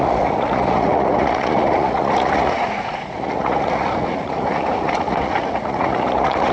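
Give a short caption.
Wind rushing over the camera microphone and mountain bike tyres rolling over a dry dirt singletrack, swelling and easing with the riding speed. A few sharp knocks from the bike going over bumps cut through it.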